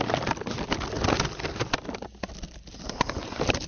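A deflated foil helium balloon crinkling and crackling loudly, right at the microphone, as it is handled and squeezed against the mouth.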